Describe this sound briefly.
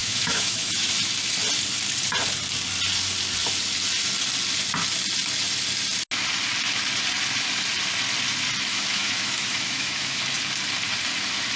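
Chunks of spiced buffalo meat and vegetables sizzling in a hot wok while a wooden spatula stirs them, with a steady frying hiss and now and then a sharp knock of the spatula against the pan.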